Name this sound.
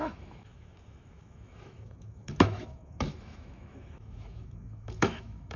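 knock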